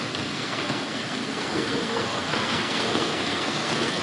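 Hornby R.068 Class 25 model diesel locomotive running with a rake of goods wagons on 00 gauge track: a steady whirring rattle of the electric motor and the wheels on the rails, growing a little louder as it comes closer.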